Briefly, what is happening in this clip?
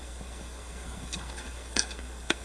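Scattered light clicks and clinks of a metal spoon against a glass bowl as rice is stirred and mixed, about eight taps spread irregularly, over a low steady hum.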